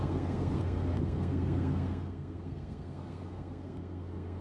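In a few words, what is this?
car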